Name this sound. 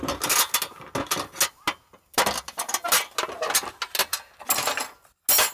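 toolbox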